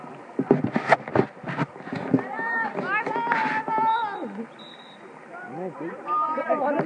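Excited voices shouting and calling out at a poolside. There are a few sharp impacts about a half to one and a half seconds in.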